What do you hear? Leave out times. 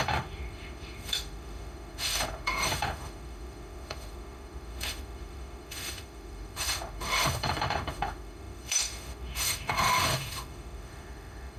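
A metal spoon scraping and scooping along the bottom of a nonstick frying pan, with scattered sharp clinks of the spoon against the pan and plate as cooked buns are lifted out.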